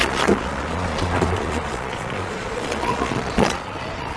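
A few clicks and knocks as a person settles into a car's driver's seat with the door open, over a low steady hum that fades about halfway through; the loudest is one sharp knock about three and a half seconds in.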